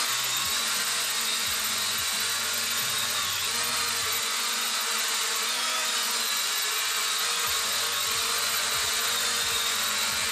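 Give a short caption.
E88 Pro mini quadcopter drone hovering, its motors and propellers giving a steady high whine and hiss.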